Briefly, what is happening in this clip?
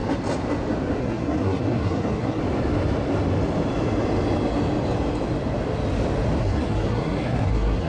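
CSX freight train's cars rolling steadily past close by, ending with double-stack container cars: a continuous rumble of steel wheels on the rails with clickety-clack over the rail joints. Faint high wheel squeal comes and goes.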